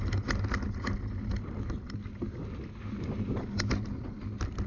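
A bike ridden down a rough dirt trail: a steady rumble with wind on the microphone and frequent sharp rattling knocks as it runs over the bumps.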